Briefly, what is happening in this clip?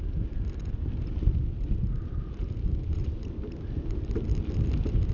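Wind and riding airflow buffeting the microphone of a bike-mounted Polaroid Cube camera, a loud, constant, gusty rumble.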